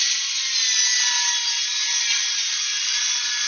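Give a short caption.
Angle grinder cutting lengthwise along a 100 mm PVC pipe held in a vise.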